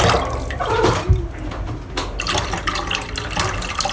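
Lemon-peel-infused alcohol being poured from a plastic bottle into a pot of sugar syrup: a fairly quiet, uneven stream of liquid splashing into liquid.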